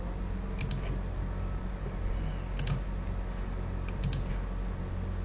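Computer mouse clicking a few times, some clicks in quick pairs, over a steady low electrical hum.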